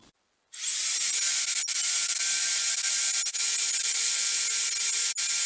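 Random orbit sander sanding a beech cutting board flush. It starts about half a second in, its motor whine rising quickly to a steady high pitch over the loud hiss of the pad on the wood, and it cuts off suddenly near the end.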